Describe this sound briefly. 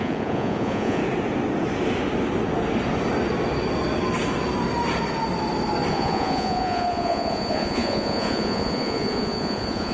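Budapest Metro Line 4 Alstom Metropolis train pulling into the station and braking to a stop: a steady rolling rumble with an electric whine that falls in pitch as it slows.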